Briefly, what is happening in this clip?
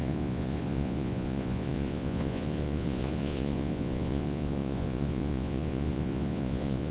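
Jet airliner in flight heard from inside the passenger cabin: a steady engine and airflow rush, heaviest in the low range, with no change in level.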